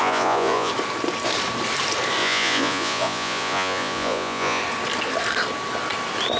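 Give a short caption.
A dog chewing and licking at a rubber Kong toy, working food out of it, with irregular clicks and wet smacks.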